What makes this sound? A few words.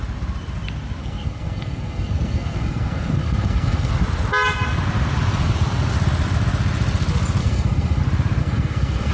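motorcycle horn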